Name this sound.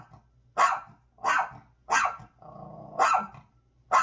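dog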